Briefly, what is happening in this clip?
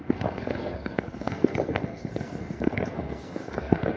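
New Year fireworks and firecrackers going off close by in a dense, continuous run of bangs and crackles.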